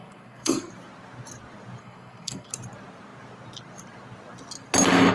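Screwdriver working at the front of a car AC compressor's clutch plate and pulley: a sharp click about half a second in, a few faint ticks, then near the end a louder clatter lasting about half a second, closed by a knock.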